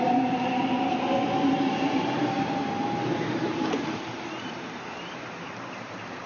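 Sydney Trains double-deck electric train moving past the platform, its traction motors whining in a slowly rising pitch as it picks up speed. The whine drops away about four seconds in, leaving quieter station background.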